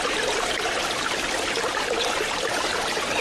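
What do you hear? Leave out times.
Waterfall: a steady rush of falling water, with birds chirping now and then over it.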